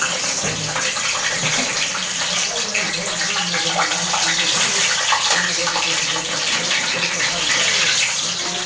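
Hot oil sizzling steadily in a wok as eggplant and tilapia pieces pan-fry, with the light scrape and clicks of a spatula turning them.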